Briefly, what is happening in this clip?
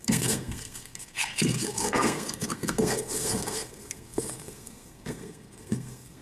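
Kinetic sand being packed by hand into a plastic castle-tower mould: rustling and crumbling of the sand with irregular clicks and knocks from the hard plastic mould.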